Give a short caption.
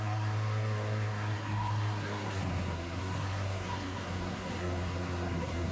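Lamborghini Veneno Roadster's 6.5-litre V12 idling as the car creeps forward at walking pace: a steady low drone that dips and swells slightly a couple of times.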